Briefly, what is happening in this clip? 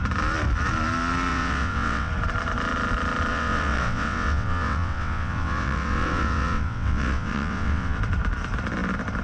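Kawasaki KDX220 two-stroke single-cylinder dirt bike engine running under way on a trail, its revs rising and falling steadily with the throttle.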